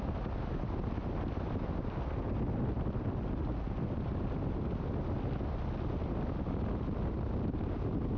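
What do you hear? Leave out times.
Steady wind rushing over the microphone on a boat at sea, with the wash of the water beneath; a dense, low noise with no breaks.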